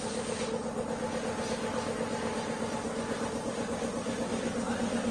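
Air compressor running with a steady, fast-pulsing hum.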